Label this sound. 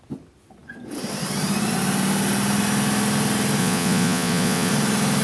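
sewing machine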